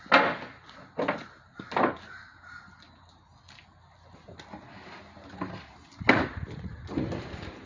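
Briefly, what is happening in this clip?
Solid alder table leaves knocking and sliding against the table frame as they are pulled out and handled, in sharp irregular knocks. A bird caws harshly in short series at intervals.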